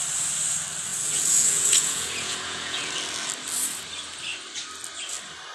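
Steady low hum under a band of high hiss, with short high-pitched chirps now and then.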